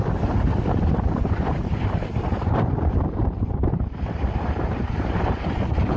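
Wind buffeting the phone's microphone: a loud, steady rush of wind noise that cuts in suddenly at the very beginning.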